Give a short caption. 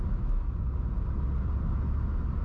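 Car being driven: a steady low rumble of road and engine noise.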